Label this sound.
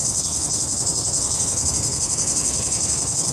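insects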